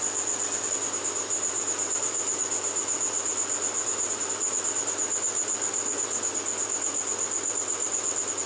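A cricket chirping steadily in a high, evenly pulsed trill of about five pulses a second, which stops abruptly near the end.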